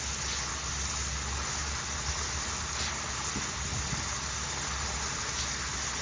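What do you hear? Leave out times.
Concrete pump running steadily at a construction pour.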